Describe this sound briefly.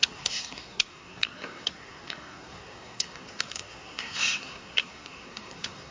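A person eating rice and grilled quail by hand close to the microphone: chewing with many short sharp clicks and smacks, and a few louder crunchy bites.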